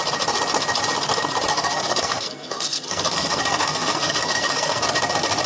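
Carrots being grated by hand on a flat stainless-steel grater: fast rhythmic rasping strokes, with a brief break about two and a half seconds in.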